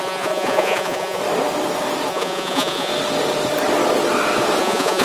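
Steady background noise with a faint steady hum, and a few faint clicks as wires and a connector plug are handled in an engine bay.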